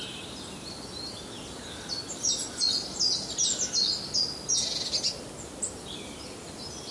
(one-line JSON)
{"title": "Rue de lAntilipe, Uccle, Belgique - finally peace 8", "date": "2020-03-23 07:58:00", "latitude": "50.79", "longitude": "4.33", "altitude": "38", "timezone": "Europe/Brussels"}